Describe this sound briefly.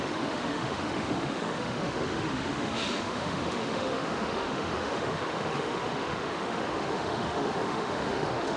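River rapids rushing over rocks close by, a steady, unbroken roar of white water.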